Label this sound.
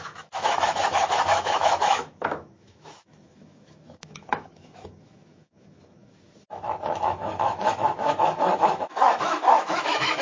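belt sander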